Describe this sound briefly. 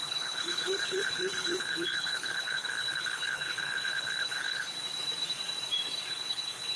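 Tropical forest insect chorus of cicadas and crickets.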